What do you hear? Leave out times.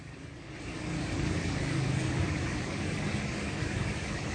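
Steady outdoor street ambience with road traffic noise and a low rumble.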